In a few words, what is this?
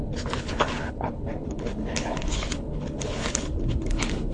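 plastic packaging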